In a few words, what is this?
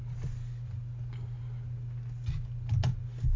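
computer keyboard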